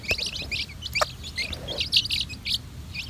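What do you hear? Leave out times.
A brood of chicks peeping all at once: many short, high chirps overlapping.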